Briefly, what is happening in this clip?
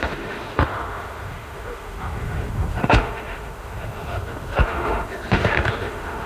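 Battlefield gunfire and explosions.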